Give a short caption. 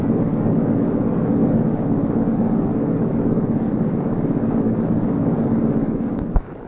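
Heavy construction machinery engine running steadily with a low, even drone.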